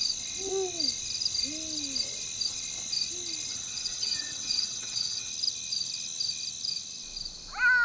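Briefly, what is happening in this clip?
Night-time bush ambience: crickets chirp in a steady, fast-pulsing chorus.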